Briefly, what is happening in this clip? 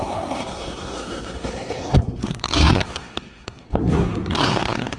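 Six-inch canister firework shells fired from a mortar tube, heard from right beside the tube.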